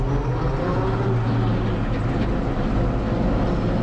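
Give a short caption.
Case IH 75C tractor's diesel engine running, heard from inside the cab.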